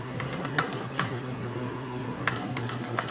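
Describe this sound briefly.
Typing on a mechanical keyboard.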